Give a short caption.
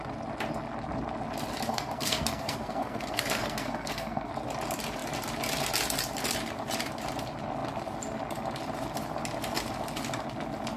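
Cooking pot boiling on the hob: a steady bubbling hiss with irregular small crackles and pops.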